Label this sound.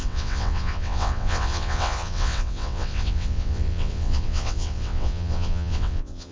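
spoon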